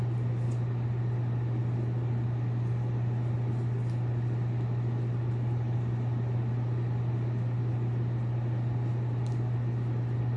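Wall-mounted split air conditioner running: a steady low hum with an even airy hiss. A few faint rustles come from a head scarf being tied.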